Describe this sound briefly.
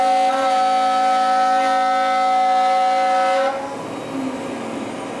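Carbide 3D spindle on a Shapeoko 5 Pro CNC router running with a steady hum.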